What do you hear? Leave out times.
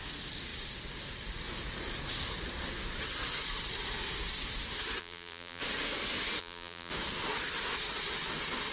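Garden hose with a brass jet nozzle spraying a strong stream of water onto a car's paint, rinsing off soap: a steady splashing hiss that shifts as the jet sweeps across the body panels and rear bumper.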